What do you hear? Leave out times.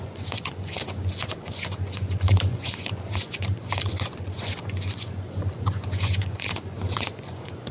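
Paper and stickers handled over a notebook page: scattered light clicks, scratches and rustles, with a low steady hum beneath.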